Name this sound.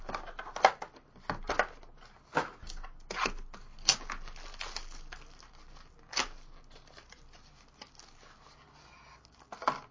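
shrink wrap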